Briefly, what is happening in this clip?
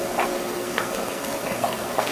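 Large dog eating soft homemade food from a stainless steel bowl: irregular faint clicks and clinks of its mouth against the metal bowl, with chewing.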